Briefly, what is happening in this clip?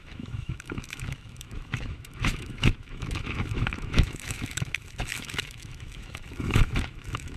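Body sledding fast down a snow slope: a continuous scraping hiss of sliding over snow, with irregular crunches and knocks as the slider bounces and snow sprays against the chest-mounted GoPro.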